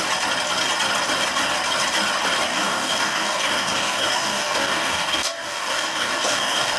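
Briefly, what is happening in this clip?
Spinning bike's flywheel and drivetrain whirring steadily under fast pedalling during a hard interval.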